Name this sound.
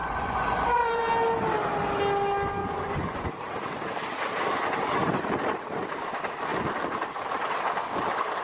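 train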